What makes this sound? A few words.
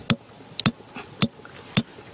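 clicks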